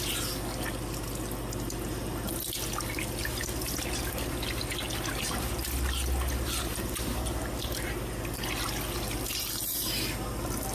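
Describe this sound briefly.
Water from a salon shampoo-bowl hand sprayer running through long wet hair and splashing and dripping into the basin while fingers work the hair, rinsing out a relaxer. The spray swells in several short bursts over a steady low hum.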